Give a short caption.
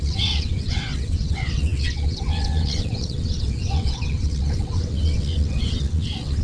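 Birds chirping over a steady low background rumble.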